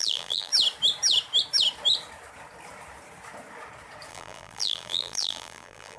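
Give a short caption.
Cinereous tit (gelatik batu) calling in bouts of rapid, sharp, high notes. There are five bouts.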